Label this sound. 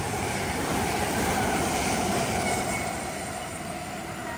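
train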